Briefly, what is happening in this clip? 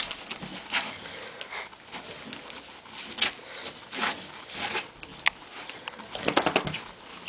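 Squeaky toy fastened to a dog's collar squeaking in short, irregular bursts as the dog twists and rolls on carpet to reach it.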